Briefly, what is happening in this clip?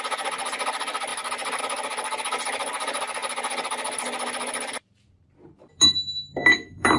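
Metal lathe turning a metal bar.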